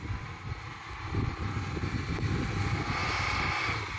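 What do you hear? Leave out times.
Lada Niva's engine revving as it ploughs through deep snow.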